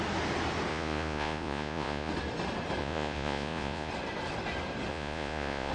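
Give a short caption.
A VL10 electric locomotive hauling a long freight train passes.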